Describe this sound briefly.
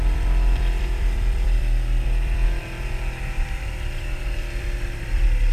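A small fishing boat's engine running steadily, a loud low hum.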